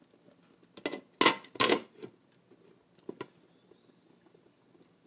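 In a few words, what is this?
pan lid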